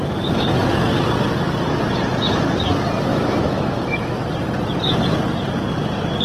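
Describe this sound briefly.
Riding a motorcycle through town traffic: a steady mix of engine and road noise, with other vehicles passing.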